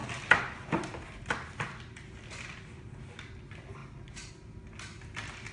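Small plastic Play-Doh tubs knocking against each other and the table as they are taken out of the box and stacked: a few sharp knocks in the first two seconds, the loudest about half a second in, then fainter handling with a couple more light knocks near the end.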